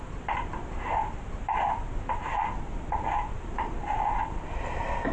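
Water poured off a jar of black manganese-oxide electrode slurry, running down a stirring stick into a glass beaker, gurgling in short glugs about twice a second.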